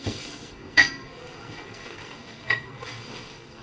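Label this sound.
dishes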